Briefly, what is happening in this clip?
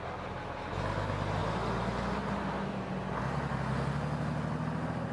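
Preserved bus passing by under power.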